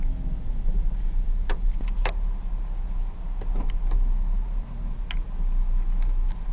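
Vehicle driving on a dirt road, heard from inside the cab: a steady low rumble of engine and tyres, with scattered sharp clicks at irregular intervals.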